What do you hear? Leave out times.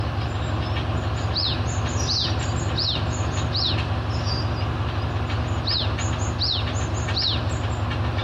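Ibara Railway IRT355 diesel railcar running with a steady low engine drone as it stands.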